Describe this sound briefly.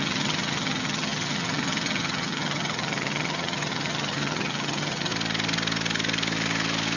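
Bell 412EPI helicopter running steadily on the ground: its twin turboshaft engines and rotors make a constant hum with a dense hiss over it, and the pitch and loudness barely change.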